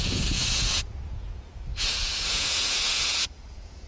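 Compressed air from a blow gun hissing in three blasts as it is blown backwards through an outboard motor's fuel strainer, purging the fuel out of it. The first blast stops about a second in, the second lasts about a second and a half, and a short third comes near the end.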